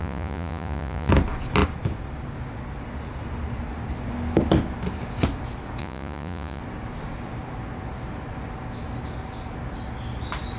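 A few light knocks and clicks of a plastic Briggs & Stratton primer bulb plate being handled and set against the workbench: two about one and a half seconds in, and two or three near five seconds. A steady background hum runs underneath.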